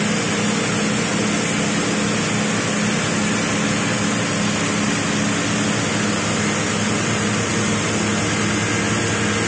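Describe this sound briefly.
Nylon POY/FDY pilot spinning machine running: a loud, steady machine drone with a low hum and a high hiss.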